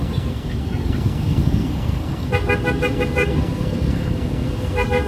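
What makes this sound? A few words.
traffic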